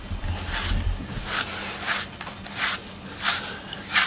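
Fine-wire slicker brush drawn through a cat's fur in repeated strokes, a short dry swish about every half to three-quarters of a second, with low handling bumps in the first second.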